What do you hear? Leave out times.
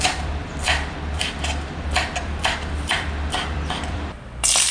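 A chef's knife slicing chillies on a wooden chopping board, each cut ending in a sharp knock on the board.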